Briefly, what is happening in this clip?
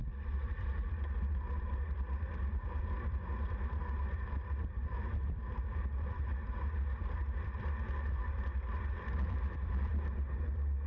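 Steady, loud wind rumble buffeting the microphone of a handlebar-mounted camera on a road bike riding at speed, with road noise underneath.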